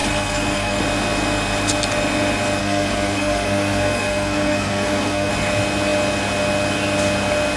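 Steady electrical mains hum over a hiss, with a couple of faint ticks about two seconds in.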